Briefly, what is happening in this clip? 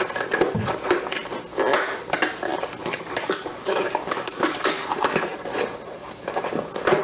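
Hands tearing and pulling open a Priority Mail cardboard box: cardboard and paper ripping and rustling, with many sharp clicks and knocks as the box is handled on a wooden table.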